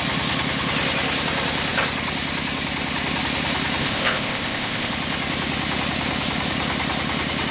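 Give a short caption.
A homemade band sawmill sawing a mahogany log, the blade running through the wood over the machine's steady drone.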